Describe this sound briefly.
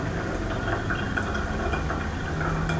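Brewed coffee draining from a Clever Coffee Dripper's bottom valve into a glass beaker: a steady trickle of liquid into the coffee already in the beaker, the draw-down after steeping.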